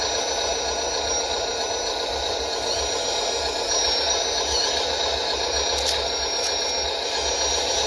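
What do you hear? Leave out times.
Scale RC excavator working: its motors give a steady high mechanical whine over a low hum.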